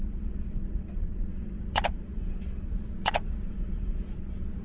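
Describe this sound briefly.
Steady low room hum.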